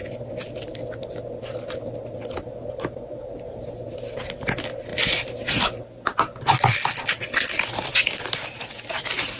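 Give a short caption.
Hands squeezing, stretching and folding glossy slime, giving irregular sticky crackles and pops.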